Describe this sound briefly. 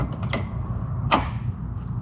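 Scattered sharp clicks and knocks as the aircraft tug's jumper cables and their clamps are handled.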